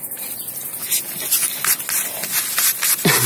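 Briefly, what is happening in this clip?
Hand patting artificial turf and puppies scuffling around it: scattered light taps and scrapes.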